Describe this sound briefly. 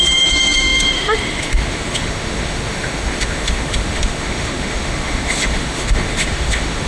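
A horse-drawn driving cart and its harness rattling and clicking as it rolls behind a small horse on arena dirt, over a low rumble.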